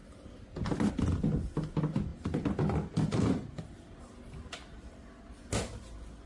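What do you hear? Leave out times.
Plastic knocks, clunks and rattles from the lid and water tanks of a Xiaomi Robot Vacuum X20+ base station being handled.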